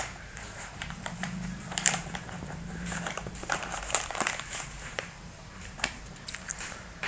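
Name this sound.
snack wrapper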